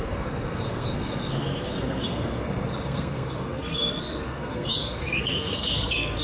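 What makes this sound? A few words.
bird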